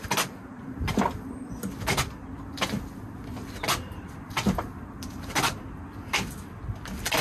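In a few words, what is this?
sabre practice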